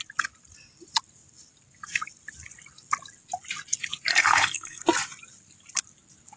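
Wet, dripping rustle and scattered clicks of a fine-mesh fishing net being lifted and shaken as a catch of small fish tips into a wicker basket. The loudest crackly stretch comes a little past halfway.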